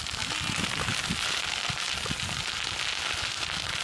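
Wind buffeting the microphone of a hand-held camera on a moving bicycle: a steady rough rumble with many small crackles running through it.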